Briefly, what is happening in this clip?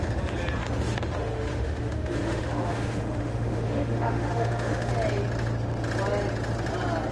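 Bus interior: the bus's engine and running gear give a steady low hum throughout, with faint voices of other passengers in the background.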